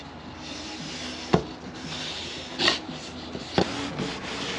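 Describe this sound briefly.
Paper towel rubbing back and forth along wooden trim strips, wiping on an oil finish, in runs of scraping strokes. A few sharp knocks stand out.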